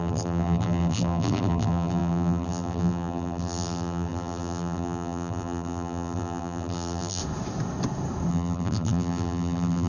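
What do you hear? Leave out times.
Car engine and road noise heard from inside the cabin as the car rolls slowly.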